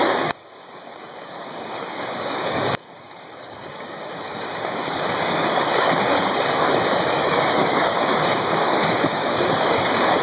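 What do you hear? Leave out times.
Small creek flowing over a riffle: a steady rushing of water.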